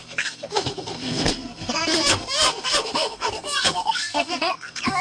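Young people shrieking, yelping and laughing without words as they ham up a mock spasm fit, picked up by a webcam microphone, with scattered knocks and bumps among the cries.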